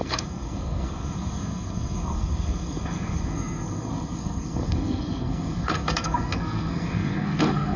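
Trangia alcohol stove burning under a stainless steel pot of water nearing the boil, a low steady rushing mixed with wind on the microphone. A few sharp clicks about five and a half seconds in and again shortly before the end.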